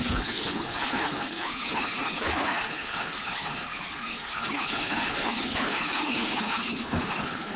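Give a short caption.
Toy remote-control car's small electric motor whirring as it drives over a wooden floor, with repeated knocks and clatter as a bulldog goes at it.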